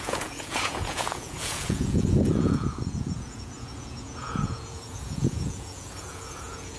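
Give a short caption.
Footsteps and rustling through tall dry grass and brush, with irregular scuffs and thuds.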